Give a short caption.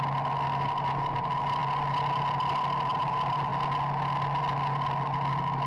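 A car driving at a steady speed, heard from inside the cabin: a loud, unchanging drone of engine and road noise.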